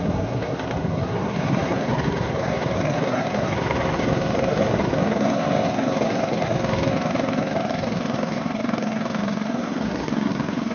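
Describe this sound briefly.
Muck-Truck motorised wheelbarrow's small petrol engine running steadily under load while its plough blade pushes snow.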